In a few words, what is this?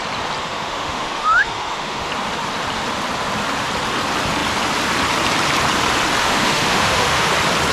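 stream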